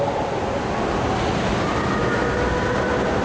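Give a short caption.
Echoing indoor pool-hall ambience.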